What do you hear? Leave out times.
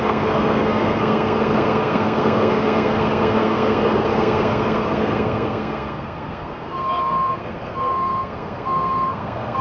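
Steady mechanical noise of heavy vehicle engines and freeway traffic.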